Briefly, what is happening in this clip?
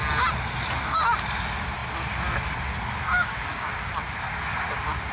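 Canada geese honking: scattered short calls from the flock.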